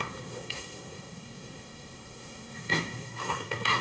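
Light clicks and knocks of a small ferrite transformer and tools being handled and set down on a workbench: two soft taps near the start, then a cluster of sharper clicks in the last second and a half.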